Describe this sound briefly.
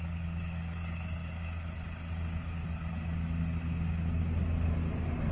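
Road train's big diesel engine running with a deep, steady rumble, growing steadily louder.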